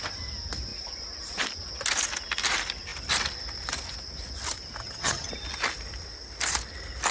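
Footsteps on railway track ballast stones at a walking pace, a crunch roughly every half second. A steady high-pitched insect drone sounds behind them.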